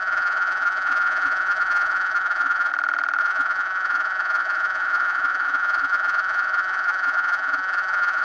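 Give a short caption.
Film projector running: a steady mechanical whir with a constant high-pitched whine that never changes.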